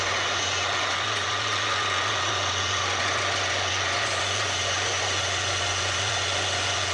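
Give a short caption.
Milling machine spindle running with a steady hum while a small drill bit is hand-fed into a metal bar, drilling tapping-size holes for M4 threads.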